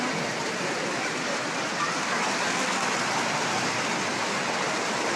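Steady, even hiss-like background noise with no distinct events.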